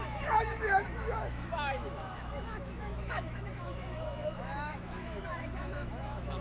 Zhongshan N. Rd., Taipei City - Shame democracy
government dispatched police to deal with students, Protest, University students gathered to protest the government, Occupied Executive Yuan
Riot police in violent protests expelled students, All people with a strong jet of water rushed, Riot police used tear gas to attack people and students
Binaural recordings